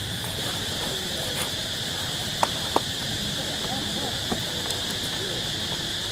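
Steady high-pitched chorus of insects, with two sharp clicks just before three seconds in.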